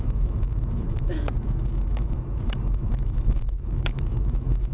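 Steady low rumble of a moving car's engine and tyres heard inside the cabin, with a few sharp clicks or knocks through it.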